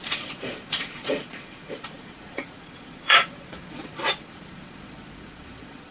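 Plastic cap being worked off an Elmer's Glue-All bottle and the bottle handled: a run of light clicks and knocks, the sharpest about three seconds in.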